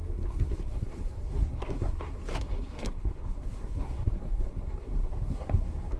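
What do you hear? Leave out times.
Jeep Wrangler TJ with the 4.0-litre straight-six driving over a rough trail: a low, continuous engine and tyre rumble with scattered knocks and rattles from the bumps.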